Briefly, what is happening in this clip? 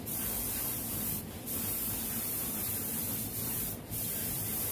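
Auarita F3 air spray gun spraying black paint at about 2 bar (30 psi).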